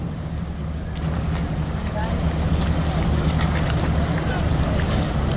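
A boat engine drones steadily, growing louder about one and a half seconds in, with people talking and wind on the microphone.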